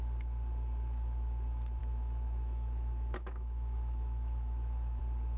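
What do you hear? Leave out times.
Loud, steady low hum with a faint steady high tone over it. A few faint clicks of a screwdriver and small metal carburetor parts being handled.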